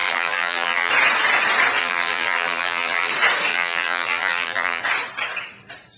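Audience applauding, a dense patter of many hands clapping that fades out about five and a half seconds in.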